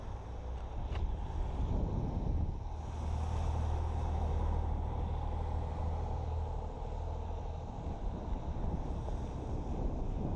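Wind buffeting the microphone of a camera on a moving bicycle: a steady low rumble that swells for a few seconds about two and a half seconds in.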